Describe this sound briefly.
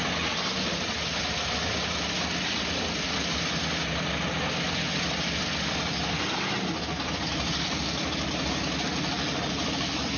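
Engines idling steadily under the constant hiss of a pressure-washer jet blasting caked mud off a mud truck's body and tires.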